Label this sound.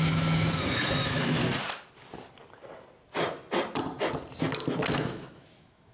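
power tool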